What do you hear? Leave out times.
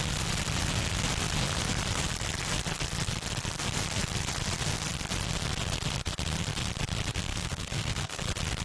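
Pharaoh's Secret fountain fireworks burning: a steady hiss of spraying sparks thick with rapid crackling pops.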